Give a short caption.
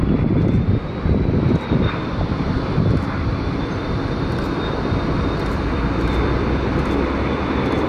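Jet airliner's engines on a landing pass.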